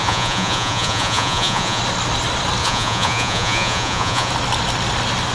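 HO-scale model freight cars rolling past, their wheels clicking irregularly over the rail joints, with two short high squeaks about three seconds in, over a steady low hum.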